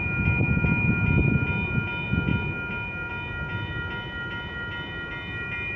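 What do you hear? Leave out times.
Railroad crossing warning bell ringing steadily with the signals flashing.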